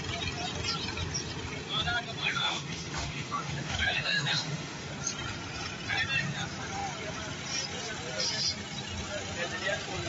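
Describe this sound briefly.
Street traffic: a farm tractor's diesel engine running as it pulls a loaded sugarcane trolley past at close range, with motorcycle engines and scattered background voices.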